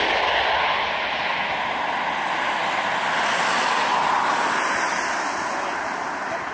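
Jet noise from a Eurofighter Typhoon's twin EJ200 turbofan engines as the fighter banks away after a low pass. It is loudest at the start and fades steadily, with a slight swell about four seconds in.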